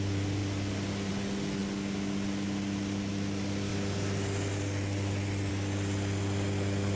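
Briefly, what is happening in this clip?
Small propeller plane's engine running steadily in flight, heard inside the cockpit: an even low hum with its overtones over a constant rush of air noise.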